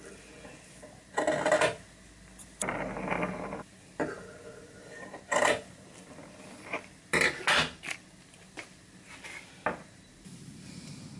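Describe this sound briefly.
Metal scissors cutting fabric: irregular sharp metallic snips.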